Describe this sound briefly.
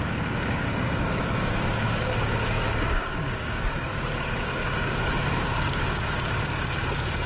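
Massey Ferguson 6170 tractor's diesel engine running steadily at idle.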